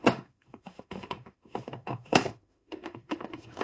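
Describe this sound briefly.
Hard plastic clicks and knocks of a small electric food chopper being put together: the lid set on the bowl and the motor head fitted on top. A few scattered clicks first.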